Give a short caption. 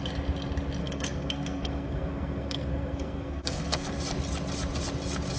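A wire whisk beating thickening polenta in a stainless-steel pot.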